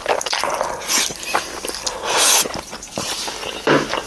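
A person slurping spicy buldak instant noodles and chewing them: wet mouth clicks and smacks, with a longer slurp about two and a half seconds in.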